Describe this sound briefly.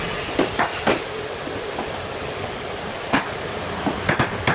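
Bamboo tongue-and-groove floorboards knocking and clacking as they are set down and fitted together by hand: short sharp knocks in several clusters, over a steady background hum.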